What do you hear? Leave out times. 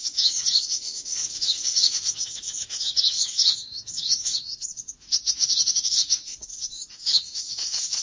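Sunbirds twittering: a dense, continuous stream of rapid high-pitched chirps and trills.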